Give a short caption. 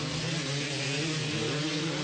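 Engine sound of 250cc motocross dirt bikes racing, revving hard with the pitch rising and falling.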